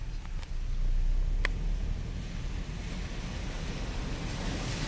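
Low, steady car-cabin rumble of a car driving on a flooded road, with a couple of short clicks in the first two seconds. From about three seconds in, a rising hiss of water spraying and rushing under the tyres joins it.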